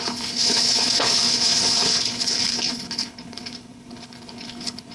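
Packaging rustling and crinkling as items are handled, with a sharp click about a second in; it dies down after about three seconds to faint handling sounds.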